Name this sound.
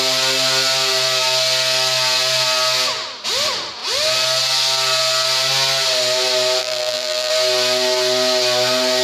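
air sander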